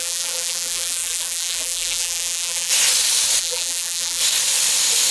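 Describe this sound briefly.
Sliced onion, bell pepper and carrot sizzling in oil in a hot steel wok.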